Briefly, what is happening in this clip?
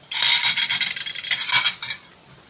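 Homemade glue-and-borax slime being stretched, kneaded and pressed by hand in a glass bowl: scattered sticky clicks and pops.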